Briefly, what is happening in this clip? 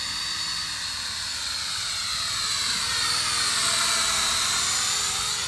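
Small quadcopter drone's propellers whining, the pitch swooping down and back up several times as it changes speed in flight.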